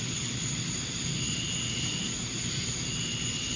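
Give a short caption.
Night insects calling.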